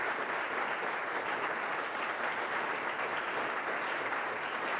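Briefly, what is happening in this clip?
A large audience clapping steadily and without a break, a long ovation.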